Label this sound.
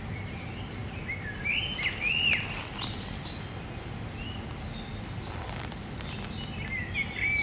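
songbird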